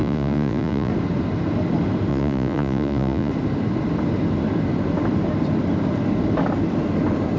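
Steady engine and airflow noise inside a jet airliner's cabin on final approach, low over the runway just before touchdown, with a few faint ticks.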